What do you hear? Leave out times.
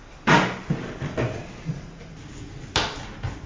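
Scattered sharp clunks and knocks, about six of them with quiet between, as steel bar clamps are set on a glued stack of wooden boards and the boards are handled.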